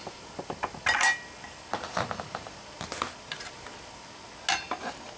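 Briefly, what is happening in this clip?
Clockwork motor of a Lumar toy gramophone being wound with its key.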